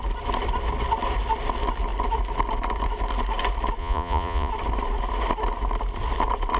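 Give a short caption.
Wind buffeting a handlebar-mounted camera on a mountain bike riding downhill on a dirt trail, over a steady rumble of tyres on dirt. Many short clicks and rattles come from the bike going over bumps.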